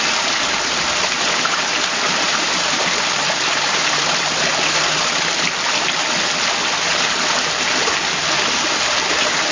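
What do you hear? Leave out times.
Thin streams of fountain water trickling and splashing down over rocks: a steady, even rush of falling water.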